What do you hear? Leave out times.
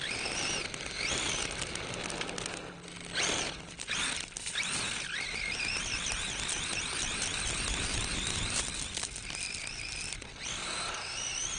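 RC truck's electric motor and gears whining, rising and falling in pitch again and again as it speeds up and slows down, over the rough noise of its tyres on gravel.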